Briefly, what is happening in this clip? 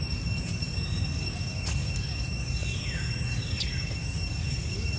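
Outdoor ambience: a steady high insect drone over a low rumble.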